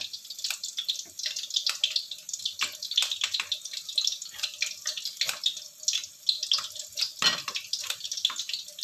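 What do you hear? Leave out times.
Battered cempedak fritters sizzling in hot oil in a wok, a dense irregular crackling and popping.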